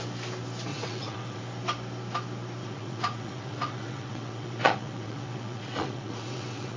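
About six short, sharp clicks at irregular intervals over a steady low electrical hum, the loudest click about four and a half seconds in.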